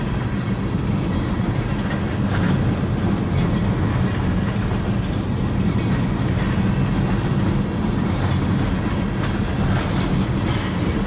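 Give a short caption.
Freight train's gondola cars rolling past: a steady rumble of steel wheels on the rails, with scattered faint clicks.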